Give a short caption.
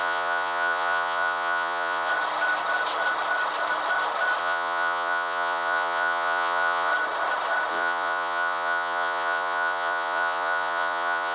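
Sound-equipped HO-scale model diesel locomotive running slowly.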